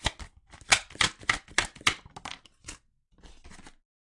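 Tarot cards being shuffled and handled by hand: a quick, irregular run of crisp card flicks and snaps for about three seconds, dying away near the end.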